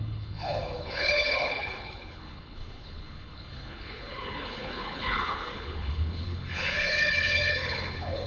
菜園海洋牧場遊客中心, Magong City - In the visitor center
In the visitor center